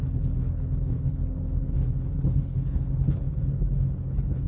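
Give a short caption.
Car cabin noise while driving: a steady low rumble of engine and tyres on the road.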